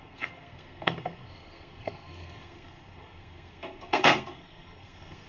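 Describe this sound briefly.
A utensil knocking and tapping against a bowl while boiled potato is mashed in it: a handful of sharp knocks at uneven intervals.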